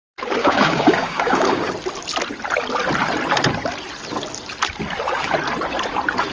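Water splashing and sloshing against a boat's hull in a choppy, irregular way. It starts a moment in and cuts off abruptly at the end.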